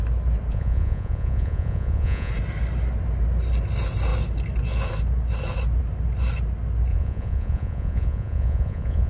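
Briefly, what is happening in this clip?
Steady low rumble of wind and rain against a parked camper van, heard from inside the cabin. Short scraping, rubbing sounds come now and then over it.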